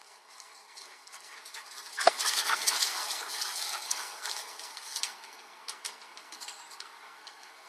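Two dogs playing rough: scuffling, footfalls and panting. The noise starts with one sharp sound about two and a half seconds in, is loudest for the next couple of seconds, then eases off.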